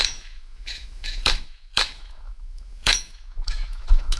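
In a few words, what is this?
pistol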